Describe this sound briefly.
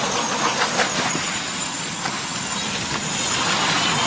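Military transport helicopter's turbine engines and rotor running, pulsing irregularly.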